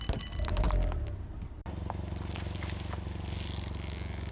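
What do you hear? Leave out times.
Plastic objects cracking and crunching under a car tyre.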